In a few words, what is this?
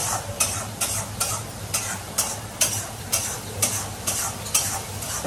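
stirring pan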